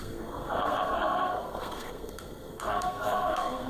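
Small hobby electric motors whirring in two short bursts as they drive a cardboard robot's arms, with a few sharp clicks in between.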